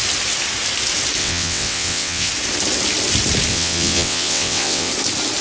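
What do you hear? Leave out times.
Torrential downpour hissing on grass, pavement and a concrete step.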